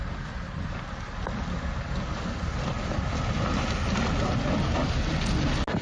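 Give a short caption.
A vehicle driving slowly over rough grassy ground, a low engine and tyre rumble that grows louder as it comes closer.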